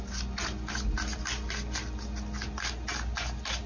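Tarot deck being shuffled by hand: a run of quick, irregular card clicks and flicks, about four a second.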